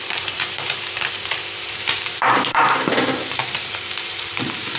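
Shredded cooked chicken frying in oil in a pan: a steady light sizzle with scattered clicks from a wooden spatula. About halfway through, a louder hiss rises as sliced garlic goes into the hot pan.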